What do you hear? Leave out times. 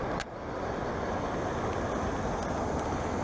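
Steady rush of water from a small waterfall and stream running into a pond.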